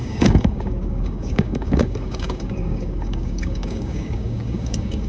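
Steady low hum inside a car, with a few short knocks about half a second, a second and a half, and two seconds in.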